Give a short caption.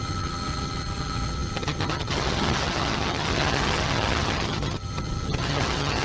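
Onboard audio of an FPV aircraft in flight: wind rushing over the microphone.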